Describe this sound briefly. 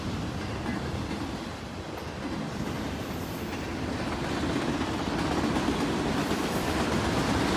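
Freight train of autorack cars rolling past close by: steel wheels running on the rails in a continuous rumble that swells and eases as the cars go by.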